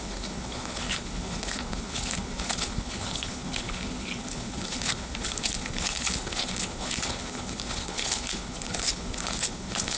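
Silicone spatula stirring and pressing a crumbly egg-yolk biscuit dough against the sides of a glass bowl while milk is worked in, making irregular soft clicks and scrapes.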